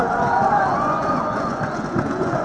Serra Dourada, Jogo do Vila Nova F.C.
Jogo do Vila Nova serie B
Goiânia - Goiás, Brazil, August 2009